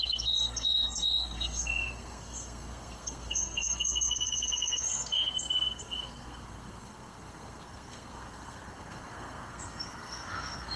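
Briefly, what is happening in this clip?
A songbird singing.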